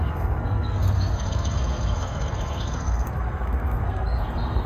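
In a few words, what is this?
bird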